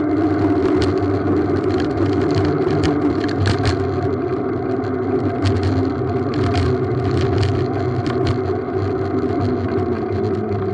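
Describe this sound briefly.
Steady low drone of a small vehicle rolling over asphalt, with rattles and scattered knocks.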